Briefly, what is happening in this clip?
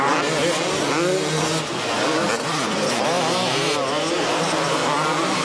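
Several two-stroke motocross bikes racing, engines revving up and down in overlapping rising and falling pitches.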